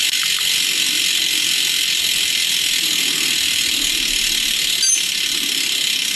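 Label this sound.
clicks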